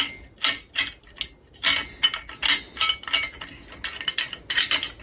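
Folding multi-tool shovel's pivot bolt being screwed tight by hand to lock the blade straight: a run of small, irregular metal clicks, with a cluster of louder ones about four and a half seconds in.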